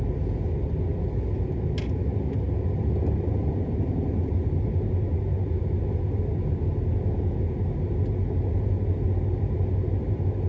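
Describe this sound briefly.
Steady low rumble of a car in motion, heard from inside the cabin: engine and road noise.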